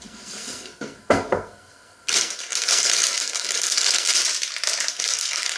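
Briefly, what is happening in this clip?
Kitchen handling sounds.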